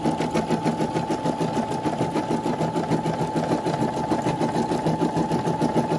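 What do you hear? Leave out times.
Brother computerized embroidery machine stitching at a fast, even rhythm over a steady whine, needle sewing through holographic vinyl layers in the hoop during the final stitching of an embroidered bow.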